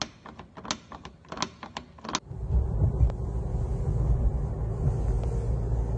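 About a dozen sharp, irregular clicks over the first two and a half seconds. Then a steady, loud low rumble from inside a moving car's cabin.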